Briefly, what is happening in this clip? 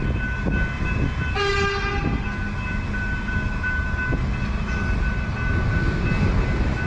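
Railway level crossing warning bells ringing steadily while a suburban electric train approaches, over a low rumble of street noise and wind.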